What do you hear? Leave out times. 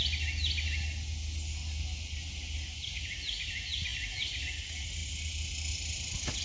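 Summer woodland insects droning steadily at a high pitch.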